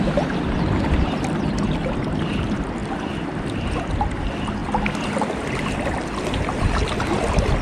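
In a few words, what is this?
river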